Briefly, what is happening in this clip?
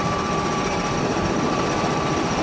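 MV-22 Osprey tiltrotor's turboshaft engines and proprotors running.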